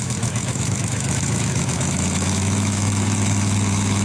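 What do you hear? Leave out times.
Big V8 engine of a lifted mud truck on giant tyres, revving up and down repeatedly under load as it pulls a stuck pickup out of deep mud on a tow strap.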